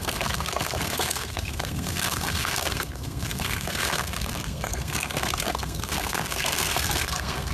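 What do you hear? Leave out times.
Wet sand-and-cement mud crumbling under hands into a basin of water: continuous gritty crackling with sloshing and trickling water.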